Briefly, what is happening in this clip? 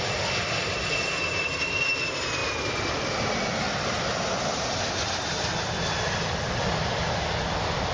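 Boeing 747-400 airliner's four jet engines running steadily as it flies low on final approach to land.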